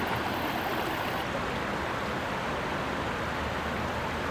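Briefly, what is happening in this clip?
Shallow river water rushing and splashing over rocks.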